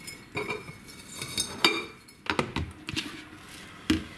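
Dry dill rustling as it is stuffed by hand into glass jars, with sharp clinks and knocks of the glass jars and a metal bowl against each other and the counter.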